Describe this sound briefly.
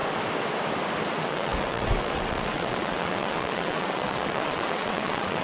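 Rushing water, a steady even rush like a river running over rapids or a waterfall.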